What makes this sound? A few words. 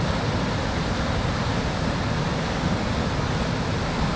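waterfall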